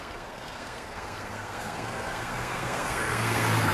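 A large truck drives past close by, its engine hum and road noise growing steadily louder and peaking near the end as it draws alongside.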